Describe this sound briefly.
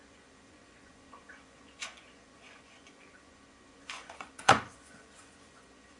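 A few light clicks and knocks from handling a hot glue gun while gluing fabric down: one small click.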